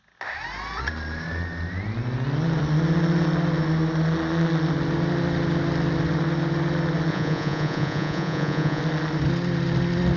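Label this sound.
drone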